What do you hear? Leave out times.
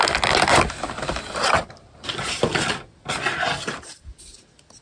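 Hands working at a small plastic BotBots toy pod, trying to pry it open: a stream of clicks, taps and scrapes of hard plastic with some crinkling.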